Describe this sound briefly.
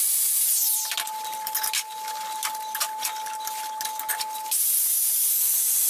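Angle grinder with a flap disc sanding steel tubing.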